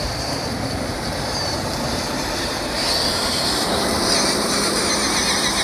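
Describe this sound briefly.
Electric motor and full-metal geared transmission of an HG P802 scale RC truck whining under heavy load as it crawls up a steep grass bank, the high whine wavering in pitch as the load changes. Wind rumbles on the microphone underneath.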